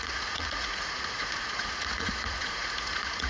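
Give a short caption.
Raindrops striking the waterproof case of an SC-3 camera, heard from inside the case as irregular sharp ticks and taps over a steady muffled hiss of rain.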